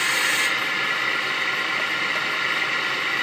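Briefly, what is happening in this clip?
Hydraulic pump of a 1/14-scale RC hydraulic excavator running with a steady whine. Its tone shifts several times as the arm, bucket and tracks are worked.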